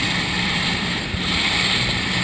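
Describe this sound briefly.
Rubber boat under way, its engine a steady low hum under an even hiss of water and wind.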